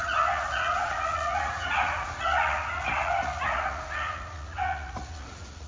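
A pack of beagles bays in an overlapping chorus while running a rabbit on its scent. The voices carry on steadily and grow a little fainter near the end.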